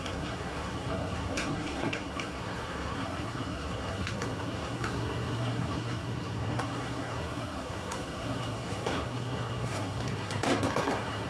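Building-site work: a steady low machine hum under scattered light clinks of tools, then a sharp metallic clank followed by a few quicker clanks near the end.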